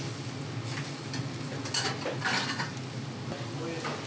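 Meat kebab skewers sizzling over a charcoal grill, with a steady low hum underneath and a couple of sharp clicks about two seconds in.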